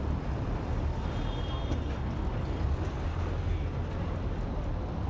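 Busy city street noise: steady traffic with voices mixed in, and a brief high tone ending in a sharp click about one and a half seconds in.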